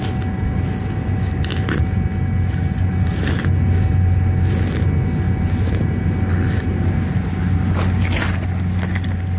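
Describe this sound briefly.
Hands and a hand trowel rummaging through loose soil and grass around a freshly dug hole.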